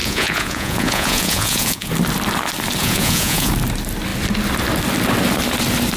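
Reformed gym chalk being crushed, giving a continuous, irregular run of crisp crunches and crackles.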